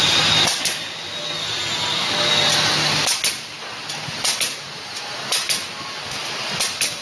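Kodi Klip clip gun firing plastic clips onto rebar crossings: five sharp double clicks, about one each second.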